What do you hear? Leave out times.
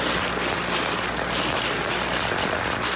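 Thin plastic takeout bags rustling and crinkling in irregular bursts as they are handled, over a steady low room hum.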